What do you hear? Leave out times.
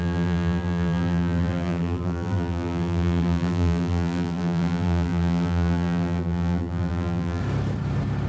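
A motorcycle engine running at a steady low hum with road and wind noise, while riding along in traffic.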